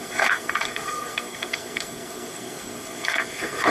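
Light clicks and taps of a hot glue gun and a wooden clothespin being handled on a plywood workbench. They come in a cluster near the start and another near the end, with faint ticks between.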